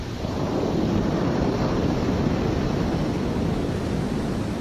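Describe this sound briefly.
Continuous deep roaring rumble, like heavy surf and wind, from the collapsing spray column and base surge of an underwater nuclear explosion. There are no distinct blasts.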